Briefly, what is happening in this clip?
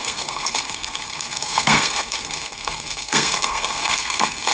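Plastic packing wrap crinkling as it is handled and cut with a small utility knife.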